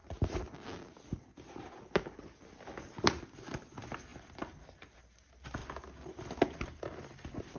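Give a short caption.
Hands handling a coated-canvas tote bag with leather trim, its fabric dust bag and cardboard box: irregular rustling and soft taps, broken by a few sharp clicks and short quiet gaps.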